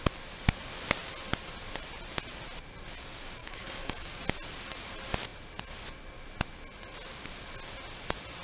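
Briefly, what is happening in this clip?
Steady static hiss on the audio channel of an analog FPV video link, recorded by EV800D goggles, with many sharp clicks scattered through it and a faint steady hum underneath.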